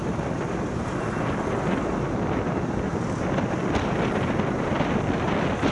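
Wind rushing steadily over the microphone of a moving vehicle, with road and traffic noise beneath.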